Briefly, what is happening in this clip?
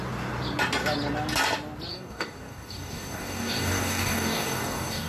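Metal hand tools clinking and clanking.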